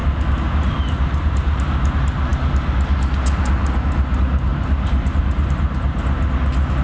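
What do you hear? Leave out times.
Diesel-electric switching locomotives, a GE B39-8E and an EMD GP38, running with a steady deep engine drone while working the yard.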